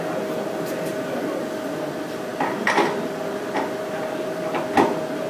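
CNC milling machine humming steadily while it stands by, with a few short metallic clicks and knocks as an operator works at the machine; the loudest knock comes about four and a half seconds in.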